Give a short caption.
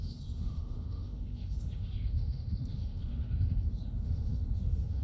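Outdoor ambience of small birds chirping and singing over a steady low rumble.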